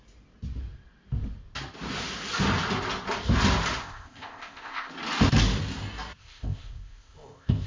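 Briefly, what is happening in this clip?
Knocks, clunks and metallic rattling from light-fixture parts and fittings being handled and set down in a box inside a bare metal shelter.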